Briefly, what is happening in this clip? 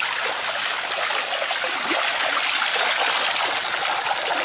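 Running water: a steady stream of water flowing and splashing, with irregular louder splashes throughout.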